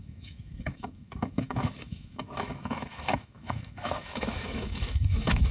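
Soft rustling, scraping and light taps as thin flatbread dough is spread and turned with a stick on a domed griddle, over a low rumble that grows louder near the end. A sharp knock about five and a half seconds in is the loudest sound.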